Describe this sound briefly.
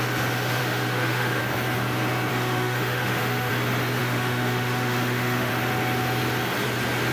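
Greaves Cotton 12-cylinder diesel generator set running loud and steady at about 1500 rpm under heavy load during a load test.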